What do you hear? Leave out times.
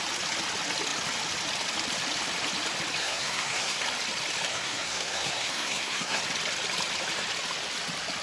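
Mountain stream water tumbling over rocks in a small cascade: a steady, even rush and splash.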